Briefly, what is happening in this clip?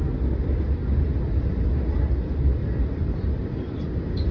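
New York subway Q train running along the track, a steady low rumble heard from aboard the car.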